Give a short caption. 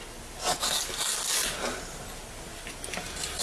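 Hands sliding and picking up chopped celery pieces on a plastic cutting board: scattered short scrapes and rustles in a few clusters.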